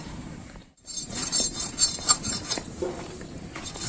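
Small fish being scaled and cut against the blade of a boti: quick scraping and clicking strokes that start about a second in, with a few sharper clicks in the middle.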